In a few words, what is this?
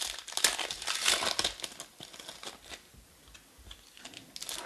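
card pack wrapper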